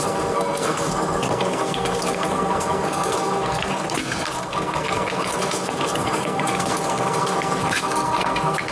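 Industrial shredder running with a steady motor and gear hum, its steel cutter shafts turning empty, while plastic balls knock and rattle against the blades in frequent sharp clicks, one loud knock about halfway through.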